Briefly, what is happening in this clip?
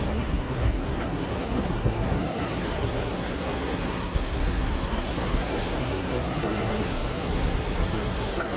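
Steady rush of ocean surf breaking and washing, with wind buffeting the microphone.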